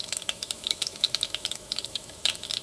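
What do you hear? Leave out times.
Mustard seeds popping and dried red chillies frying in hot coconut oil: a dense, irregular crackle of sharp little clicks as the tempering splutters.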